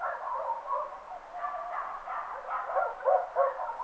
Largu, 01.Nov.2008 - 10:00pm
Romania